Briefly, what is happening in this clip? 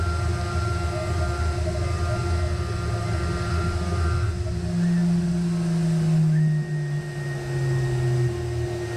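Tormach PCNC 440 CNC mill spindle with a chamfer bit.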